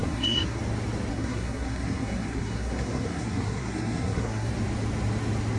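New Holland combine running while harvesting corn, heard from inside the cab: a steady low hum and rumble of the engine and threshing machinery. A single short high beep sounds about half a second in.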